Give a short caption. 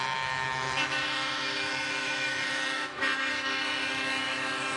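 Truck air horns sounding as show trucks drive past in a parade convoy.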